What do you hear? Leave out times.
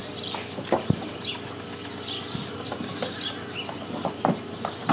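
Many short bird chirps scattered throughout, over a steady hum, with occasional clicks and knocks.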